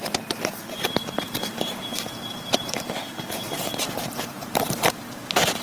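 Handling noise from an iPhone being fitted back into its plastic OtterBox case: scattered clicks and knocks close on the microphone, with one sharp click about five seconds in.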